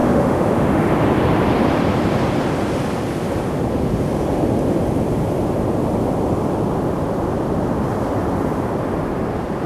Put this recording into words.
In the beach, Sound of the waves, Very hot weather, Zoom H2n MS+ XY